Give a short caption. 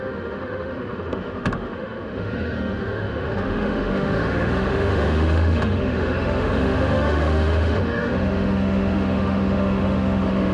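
Triumph Sprint's three-cylinder engine pulling away from a standstill.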